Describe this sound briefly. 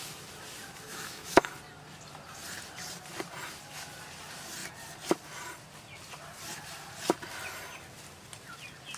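Cleaver slicing a lime on a wooden cutting board.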